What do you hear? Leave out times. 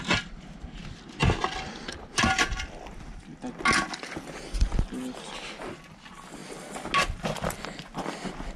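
Steel spade digging into dry, stony soil.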